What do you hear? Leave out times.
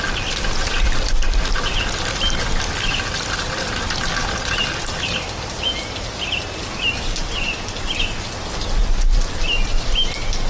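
Rainwater dripping and trickling after a shower, with small birds chirping in short, repeated calls throughout.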